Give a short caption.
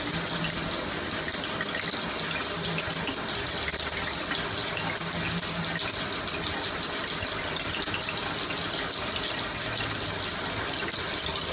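Kitchen faucet running a thin stream into a sink: a steady splashing trickle peppered with small droplet ticks.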